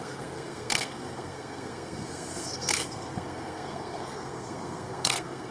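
A low, steady outdoor rumble, broken by three short, sharp clicks spaced about two seconds apart.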